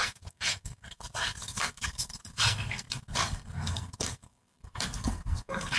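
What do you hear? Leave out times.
A dog hanging from a springpole rope by its jaws, tugging and breathing hard through its clenched teeth, with short irregular scuffs and rustles.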